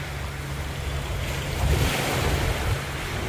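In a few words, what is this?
waves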